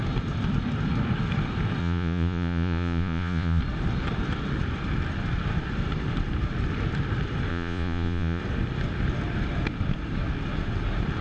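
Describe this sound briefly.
O gauge model train rolling around the layout, a steady rumble of wheels on track and running gear heard from a camera riding aboard the train.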